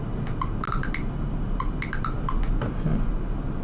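Computer keyboard keys being pressed while code is edited: an irregular run of about a dozen light clicks, most of them in the first two and a half seconds.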